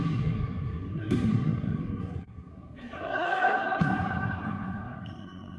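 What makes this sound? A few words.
basketball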